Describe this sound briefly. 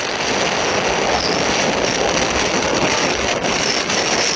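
Steady road and wind noise heard from on board a vehicle driving along a paved road, with a thin high-pitched hum above it that dips slightly now and then.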